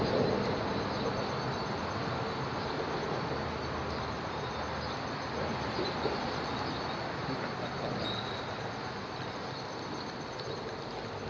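Steady rumble of highway traffic crossing the concrete bridge overhead, heard from underneath, swelling a little at the start and easing off.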